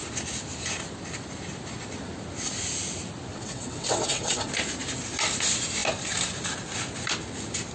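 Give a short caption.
A sheet of A4 paper being folded by hand into a paper plane: soft rubbing and rustling as the sheet is handled, with irregular sharp crackles as the folds are pressed and creased flat.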